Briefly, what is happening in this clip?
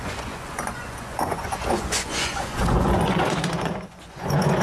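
A heavy plywood cabinet is tipped over onto its new casters, with scattered knocks and clatters.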